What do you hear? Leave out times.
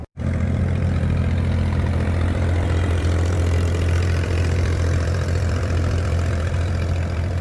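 Small double-drum road roller's engine running steadily close by, a loud low hum.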